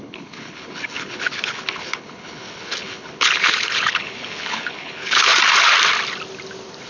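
Water sloshing and splashing in the shallows as a plastic bucket is dipped into the river and its water splashed out, with the loudest splash lasting about a second midway, plus a few small knocks and drips.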